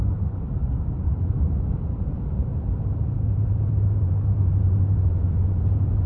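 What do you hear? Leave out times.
Car cabin road noise while driving on a wet highway: a steady low engine and tyre drone with tyre hiss.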